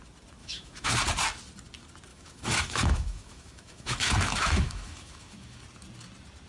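Hedgehog rolled into a ball, huffing and popping in defence: three short crackly bursts about a second and a half apart, the last the longest.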